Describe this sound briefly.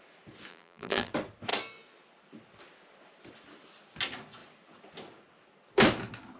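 A series of separate knocks and clatters of hard objects being handled.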